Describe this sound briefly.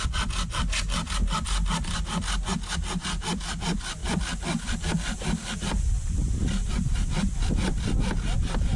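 A few light knocks.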